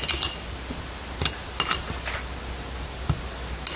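Small steel alignment pin clinking and tapping against the holes of a machined aluminium part as it is fitted. Light metallic clicks with a brief high ring: three close together at the start, a pair around the middle and single ones near the end.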